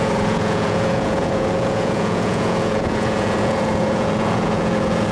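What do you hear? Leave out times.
Motorboat engine running at a steady pitch while under way, over a constant rush of noise.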